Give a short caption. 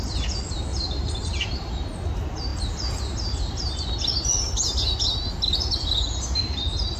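Small songbirds singing throughout, in quick runs of short repeated high notes with overlapping calls, over a steady low background rumble.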